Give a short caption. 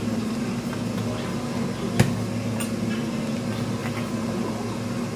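Steady electrical appliance hum.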